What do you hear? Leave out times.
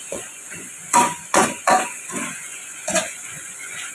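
Metal ladle scraping and knocking against a wok as chicken is stirred in its bubbling cooking liquid, with a faint sizzle underneath.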